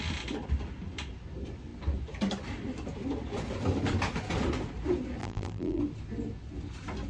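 Racing pigeons cooing: several low coos spread through, with scattered short clicks and rustles.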